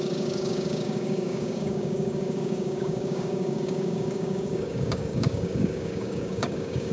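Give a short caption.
An engine running steadily.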